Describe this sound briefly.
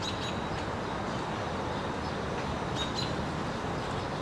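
Steady road noise from a car driving along a street, with birds chirping on and off above it.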